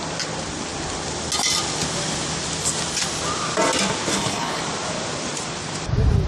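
A few light metal clinks of a ladle and aluminium lid against a large aluminium cooking pot, over a faint steady hiss. The clink about three and a half seconds in rings briefly, and a soft knock near the end comes as the lid is pressed down to cover the stew.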